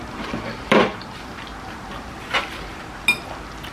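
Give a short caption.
Metal fork clinking and scraping in a bowl of pasta salad while she chews: a handful of separate short clicks and clinks.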